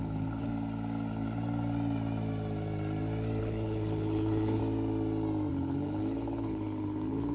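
Can-Am Maverick X3's turbocharged three-cylinder engine running at low speed as the side-by-side backs out and pulls away, the engine pitch rising about three and a half seconds in, then dipping and rising with light throttle.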